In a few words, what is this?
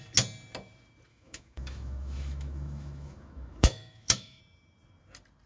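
torque wrench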